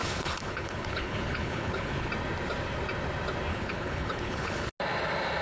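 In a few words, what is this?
wind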